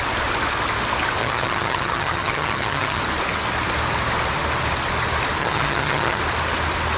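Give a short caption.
Steady rushing of flowing water, an even hiss with an uneven low rumble underneath.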